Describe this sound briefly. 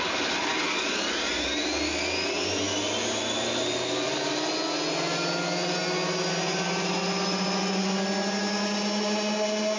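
Arrma Limitless RC car's Castle 2028 800kV brushless motor and drivetrain spinning the wheels on a roller dyno under full-throttle test.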